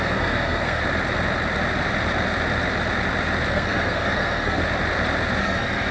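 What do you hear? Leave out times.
Tractor-driven paddy thresher running under load: the tractor's diesel engine and the whirring threshing drum make one loud, steady mechanical noise.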